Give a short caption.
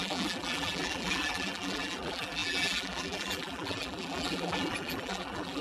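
Passenger coaches of the Mehran Express running along the track, heard from an open carriage window: a steady rumble of wheels on rail, broken by sharp, irregular clacks as the wheels cross rail joints.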